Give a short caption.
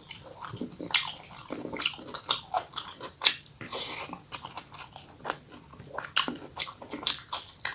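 Close-miked chewing and crunching of food, with many quick wet mouth clicks and crunches throughout; the food is rice with spicy pork fry and raw red onion, eaten by hand.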